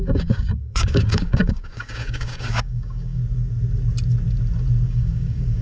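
Boat's motor running with a steady low rumble and hum. Over the first three seconds there is a run of short, irregular knocks and rustles, which then stop.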